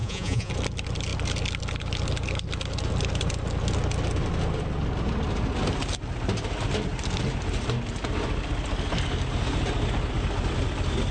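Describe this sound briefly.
Tractor-PTO-driven screw cone log splitter boring into logs, the wood cracking and splintering as they split apart, over the steady running of a UTB Universal 445 DT tractor's diesel engine.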